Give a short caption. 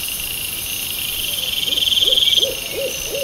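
Night-time insect chorus: high steady trills.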